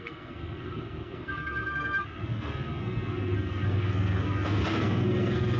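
Nokia TA-1114 feature phone's speaker previewing its ringtones as the ringing-tone list is scrolled: a quick run of short repeated beeps about a second in, then a louder sound swelling over a rising low rumble toward the end.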